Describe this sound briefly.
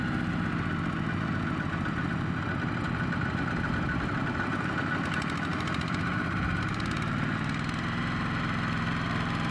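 Kubota RT120 walking tractor's single-cylinder diesel engine running under load, pulling a loaded rice trailer through deep mud.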